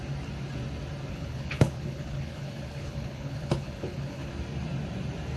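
Steady low hum of a running appliance, with a few sharp taps about two seconds apart.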